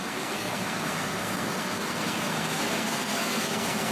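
A car on the road, its engine getting louder from about halfway in as it draws near, over a steady outdoor hiss.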